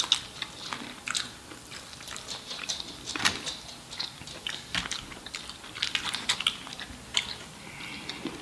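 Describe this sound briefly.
Two people quietly chewing and biting into crispy fried chicken wings, with irregular wet mouth clicks and small crunches.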